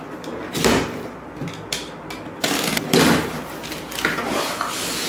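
Cardboard box being opened: a utility knife slitting packing tape, then the flaps pulled open, with sharp knocks and a stretch of scraping and rustling cardboard.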